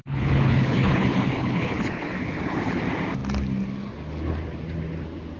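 Road traffic: a motor vehicle's engine hum and tyre noise, starting abruptly just after the start and slowly easing, with the engine tone dropping lower about halfway through.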